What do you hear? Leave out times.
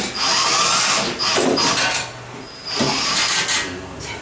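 Tool work on a wooden board: several short bursts of noise.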